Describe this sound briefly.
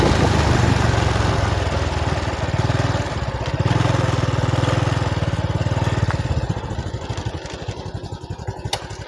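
Motorbike engine running steadily while riding, with wind rushing over the microphone.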